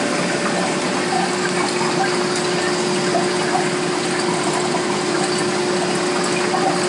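Steady trickle and splash of circulating water in a Biocube 29 nano reef aquarium, under a steady hum from the tank's equipment.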